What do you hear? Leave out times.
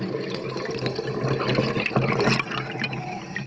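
A diver breathing underwater on scuba, heard from the diver's camera.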